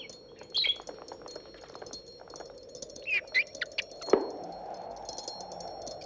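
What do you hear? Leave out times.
High tinkling chimes.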